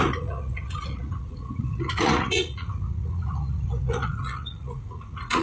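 JCB backhoe loader's diesel engine running steadily, with a few sharp clanks of stone and bucket, two close together about two seconds in and another near the end.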